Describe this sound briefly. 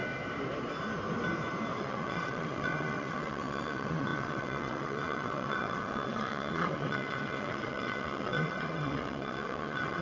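Large-scale model Shay geared steam locomotive running slowly along the track, a steady train-like running sound over a continuous background hubbub.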